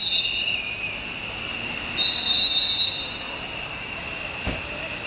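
Tram wheels squealing on the rails: a steady high-pitched squeal, with three louder, higher squeals of about a second each. A short knock comes near the end.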